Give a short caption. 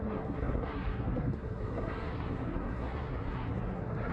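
Wind buffeting the microphone, with tyre rumble from an Engwe Engine Pro 2.0 fat-tyre electric bike ridden at about 47 km/h on asphalt. The noise is steady and surges a little from moment to moment.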